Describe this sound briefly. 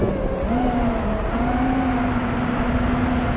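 FPV freestyle quadcopter's brushless motors and propellers, heard through its onboard camera. After a faint start.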